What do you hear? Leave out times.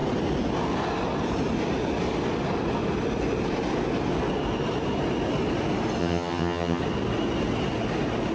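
New York City subway trains running through an underground station: a steady loud rumble with wheel clatter on the rails.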